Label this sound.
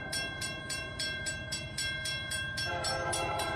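train horn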